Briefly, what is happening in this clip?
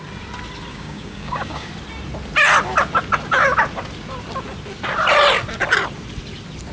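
A flock of chickens clucking while feeding.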